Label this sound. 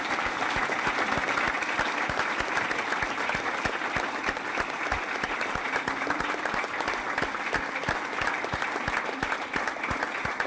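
audience applause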